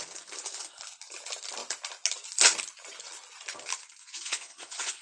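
Plastic candy wrapper crinkling as a lollipop is unwrapped, in irregular crackles with one louder crackle about two and a half seconds in.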